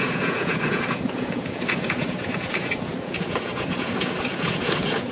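Toothbrush scrubbing a small plastic action-figure part on a washcloth to strip its paint: faint scratchy brushing with a few light clicks.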